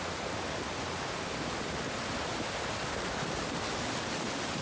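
Ocean surf breaking and washing up over the shallows: a steady rushing noise.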